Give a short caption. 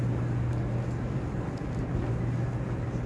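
Steady low hum and rumble of a large cathedral interior's room tone, with an even wash of background noise.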